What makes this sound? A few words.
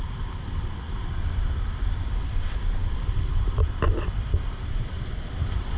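wind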